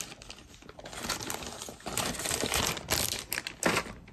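Jewelry packaging being handled by hand: irregular rustling that gets busier in the second half, with a sharp click near the end.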